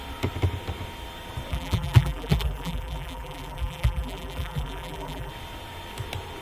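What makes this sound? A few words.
keyboard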